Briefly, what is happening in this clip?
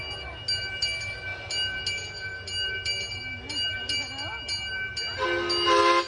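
Small 15-inch-gauge live-steam locomotive running with its train.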